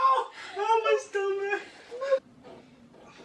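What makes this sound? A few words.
laughter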